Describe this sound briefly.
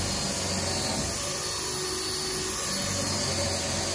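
A cordless drill runs steadily, boring a long bit through stacked treated deck boards.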